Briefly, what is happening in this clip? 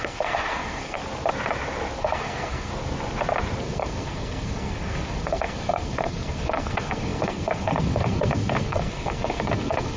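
Bicycle ride noise.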